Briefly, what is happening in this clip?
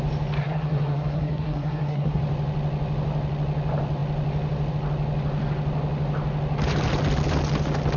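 Steady, unchanging heavy diesel-engine drone, an engine sound laid over the toy play.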